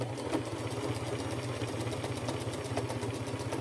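Electric domestic sewing machine running at a steady speed, stitching a zigzag seam through layered fabric: a low motor hum under a rapid, even clatter of the needle.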